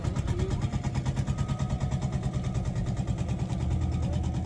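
7 hp Golden Horse marine engine of an outrigger boat (bangka) running steadily, with a fast, even pulse of firing strokes.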